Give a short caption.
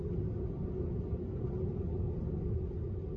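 Steady low road and tyre rumble heard inside the cabin of a moving Tesla electric car.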